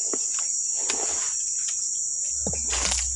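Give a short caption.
Steady high-pitched drone of forest insects.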